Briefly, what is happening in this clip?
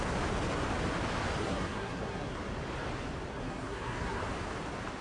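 Surf.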